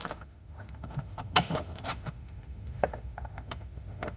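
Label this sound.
electric ratchet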